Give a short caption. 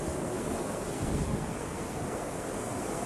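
Strong offshore wind buffeting the microphone as a steady low rumble, over the continuous wash of ocean surf breaking on the beach.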